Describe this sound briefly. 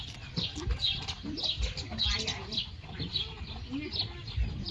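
Rabbits chewing crisp cucumber.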